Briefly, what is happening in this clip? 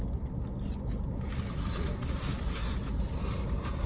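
Someone biting into and chewing a burger, with soft crackling of its paper wrapper, over a steady low hum in a car cabin.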